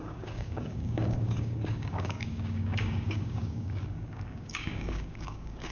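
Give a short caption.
Close-up eating sounds: a person chewing soft, wet food (roti dipped in paneer gravy).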